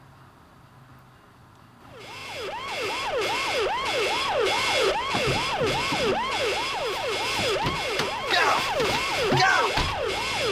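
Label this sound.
siren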